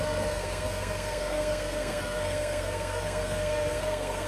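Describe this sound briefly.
Kubota M6040 tractor's diesel engine running steadily under load as it pulls a disc plough through dry soil, with a steady whine held over the engine drone.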